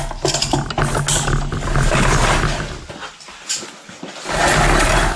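Electric Eel Model C drain-cleaning machine running, its electric motor humming while the steel cable spins and rattles in the drum. It stops about three seconds in and starts again about a second later.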